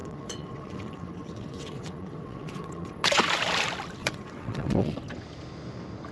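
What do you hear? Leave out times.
A dogfish thrown back overboard.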